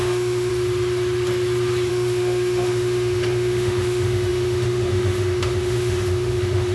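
A loud, steady single-pitched hum with a lower drone beneath it runs throughout, over a few faint scrapes and ticks of wooden spatulas stirring jackfruit in a frying pan.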